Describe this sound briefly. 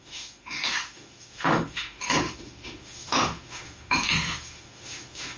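Metal spoons clinking and scraping against ceramic bowls as two people mix and eat bibimbap.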